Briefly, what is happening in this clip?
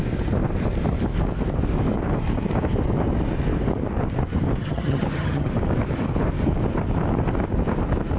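Steady, loud wind buffeting the microphone of a motorcycle on the move, over the low rumble of the ride.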